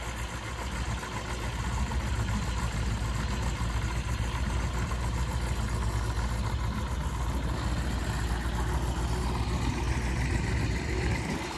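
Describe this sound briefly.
Light aircraft piston engine running at idle, a steady low rumble.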